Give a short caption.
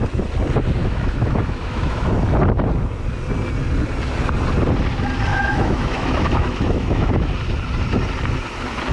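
Wind rushing over a GoPro Hero 8's microphone, mixed with the noise of a mountain bike riding a dirt singletrack.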